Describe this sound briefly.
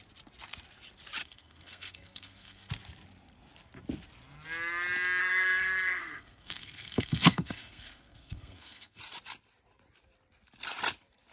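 Green corn husks being torn and stripped from the ears by hand, a run of crackling, tearing rips.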